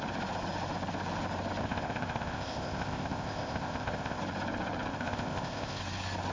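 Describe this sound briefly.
Sikorsky S-58T turbine helicopter hovering overhead with a slung load, its rotor and engines running at a steady, loud, unchanging level.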